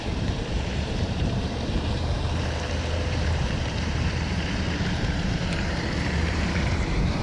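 Wind buffeting the microphone: a steady low rumble that swells and eases.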